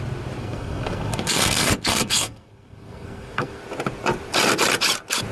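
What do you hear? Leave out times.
Screws being backed out of the rear blower motor's metal mounting plate with a long nut driver: scraping and rubbing of the tool on the plate and housing in several short bursts.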